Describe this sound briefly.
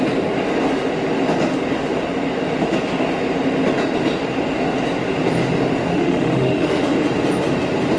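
KiHa 54 diesel railcar running along the line, heard from inside the cab: a steady rumble of engine and wheels on the rails, with occasional clicks from the track.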